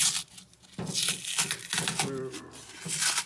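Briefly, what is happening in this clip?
Layers of a damaged enhanced SAPI body-armor plate being peeled apart by hand: a white liner sheet tearing away from the cracked boron carbide ceramic and the polyethylene backing.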